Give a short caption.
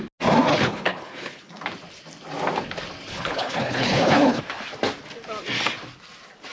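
Indistinct men's voices talking and calling to each other while they work.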